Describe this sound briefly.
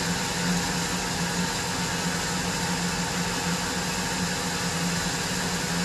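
Milling machine spindle turning a fly cutter at 750 RPM, fed slowly across a steel plate for a light skim cut: a steady low hum that swells and fades a little, over an even hiss.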